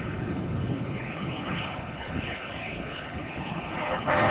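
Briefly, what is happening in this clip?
Cessna Citation CJ3 business jet's twin Williams FJ44-3A turbofans during landing and rollout: a steady high engine whine over a low rumble.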